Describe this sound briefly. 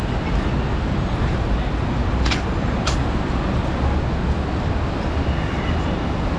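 City street traffic noise: a steady low rumble of passing vehicles.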